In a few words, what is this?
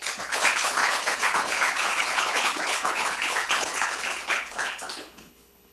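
applause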